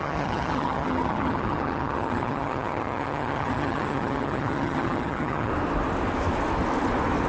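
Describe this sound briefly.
Steady city road traffic heard from a moving bicycle: cars running in the lanes alongside, with a low rumble throughout.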